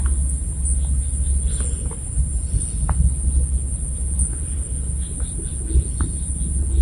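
Steady high-pitched insect chorus, with a low rumble on the microphone and a few faint small clicks.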